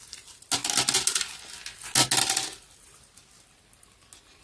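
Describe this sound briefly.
Silver glitter slime packed with sprinkles being squeezed and kneaded by hand, giving bursts of crackling, popping clicks in clusters with quieter gaps between.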